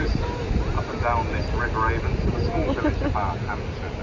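Indistinct voices of passengers talking on a river sightseeing boat, in short bursts over a steady low rumble.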